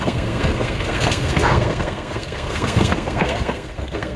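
Mountain bike descending a dirt trail: wind rumbling on the microphone over the noise of the tyres on the ground, with scattered short rattles from the bike over rough terrain.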